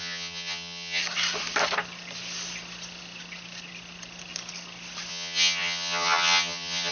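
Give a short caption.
Paper pages of a softcover coloring book being turned and smoothed flat by hand.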